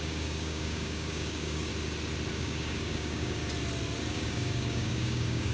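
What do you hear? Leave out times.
A John Deere 2210 sub-compact tractor's three-cylinder diesel engine running steadily under load while its front loader pushes against a dead apple tree.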